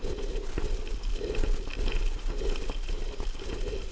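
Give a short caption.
Mountain bike rolling fast over loose gravel: the tyres crunch and the bike rattles with a dense, irregular clatter of small knocks, over a steady low rumble of wind on the microphone.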